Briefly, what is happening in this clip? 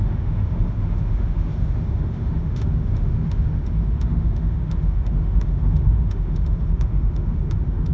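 Steady low rumble of a car on the move, heard from inside the cabin: engine and tyre noise on wet, slushy road.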